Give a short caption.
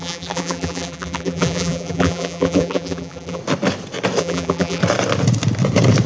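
Thick, powdery freezer frost crunching and crackling as gloved hands break and pull chunks of it from a plastic box, with the plastic rustling along.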